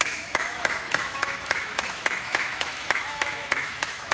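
Spectators clapping in a steady rhythm, about three claps a second, over crowd voices.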